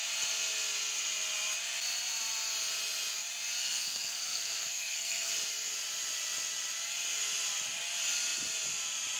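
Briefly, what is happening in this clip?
Electric angle grinder working a steel knife blade, first with a grinding disc in short bursts broken by sudden cuts.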